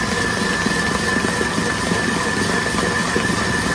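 Electric stand mixer running steadily with a whisk beating whole eggs and sugar into a foam that has reached full volume, its motor giving an even hum with a thin steady whine.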